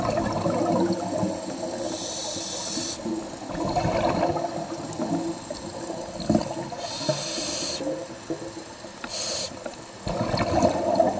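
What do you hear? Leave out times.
Scuba diver breathing through a regulator underwater.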